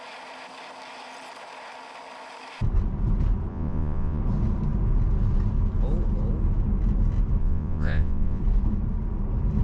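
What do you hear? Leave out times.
A faint steady hum with a couple of brief dropouts.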